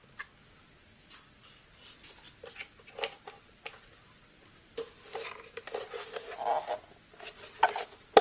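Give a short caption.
Hard plastic housing of a Black+Decker LB700 leaf blower being handled: scattered taps, clicks and rubbing of plastic parts.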